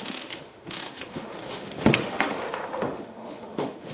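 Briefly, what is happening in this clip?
Ratcheting screwdriver backing out the screws that hold a canoe seat frame to the gunwale: the ratchet clicks in short runs on each back-stroke.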